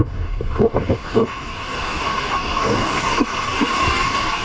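Shallow seawater sloshing and splashing against legs and a boat hull in choppy surf, over a steady rush of waves. The splashes are irregular.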